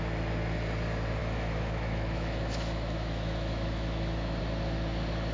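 Steady low hum of workshop machinery, with a faint click about two and a half seconds in.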